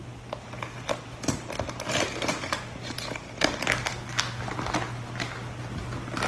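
Wrapper of a trading card pack crinkling and tearing as it is opened by hand, in irregular crackles that are loudest about two to four seconds in and again near the end. A low steady hum runs underneath.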